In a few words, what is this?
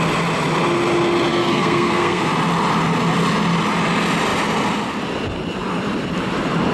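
jet airliner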